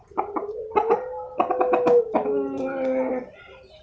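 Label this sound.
rooster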